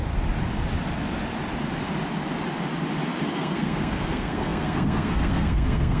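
Ocean surf breaking against coastal rocks, with wind rumbling on the microphone; it grows louder about four and a half seconds in as a wave crashes onto the rocks.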